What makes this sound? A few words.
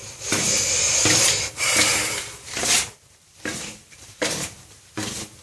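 footsteps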